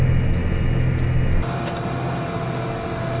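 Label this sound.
tractor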